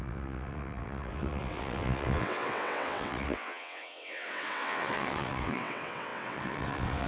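Wind buffeting an outdoor microphone: a steady rushing noise with heavy low rumble that eases briefly about halfway through.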